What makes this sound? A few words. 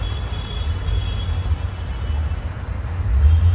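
traffic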